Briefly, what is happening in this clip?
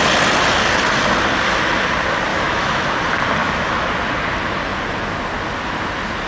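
Road traffic noise: a steady rush that slowly fades.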